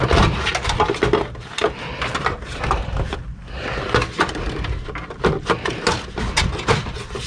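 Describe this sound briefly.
Sheet-metal chassis and plastic parts of a Dell Precision 7920 workstation tower being handled during disassembly: irregular clicks, knocks and scraping.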